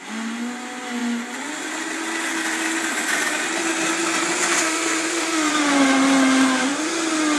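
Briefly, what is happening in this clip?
Vitamix blender motor running loud, blending a thick green smoothie of spinach, bananas and ice. Its pitch shifts as the speed dial is turned.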